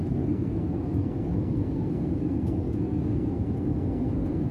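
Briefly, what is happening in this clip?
Steady cabin noise of a jet airliner in flight, heard from a window seat beside the wing engine: the jet engines and rushing airflow make a low, even rumble with a hum running through it.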